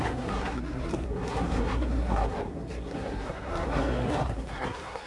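Suzuki Jimny running off-road: a steady, loud low engine rumble with tyre and body noise and a few short knocks.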